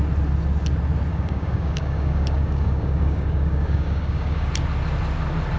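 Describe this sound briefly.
Small harbour tug's engine running steadily under way, a loud, constant low drone with water and air noise over it and a few faint ticks.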